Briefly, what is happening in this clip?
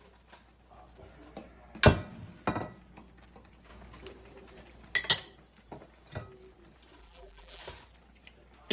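Metal utensil knocking and clinking against a skillet while soup is stirred.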